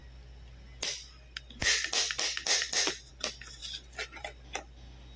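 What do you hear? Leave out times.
Handling of toy plastic and card.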